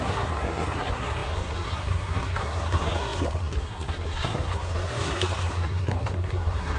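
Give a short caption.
Small waves washing and lapping against the rocks of a granite seawall, over a steady low rumble.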